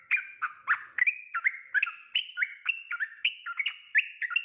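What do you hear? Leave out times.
Yellow-vented bulbul (trucuk) singing in 'ropelan' style.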